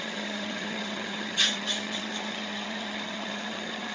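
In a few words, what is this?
boat engine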